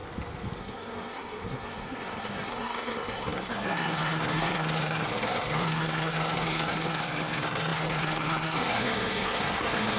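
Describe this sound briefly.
VW Polo 1.2 three-cylinder petrol engine (code CGPB) idling steadily.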